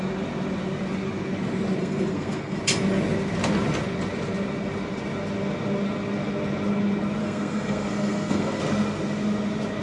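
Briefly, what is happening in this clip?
Manx Electric Railway electric tramcar running steadily, heard from the motorman's platform. Its motors and gearing give a steady hum over the rumble of the wheels.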